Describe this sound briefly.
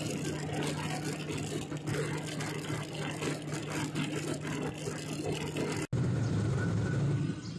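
Roadside street noise with an engine running steadily.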